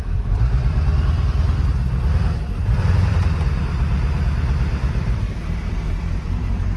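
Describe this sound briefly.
Ford pickup's 7.3 Powerstroke turbodiesel V8 pulling under load, heard from inside the cab as a low rumble.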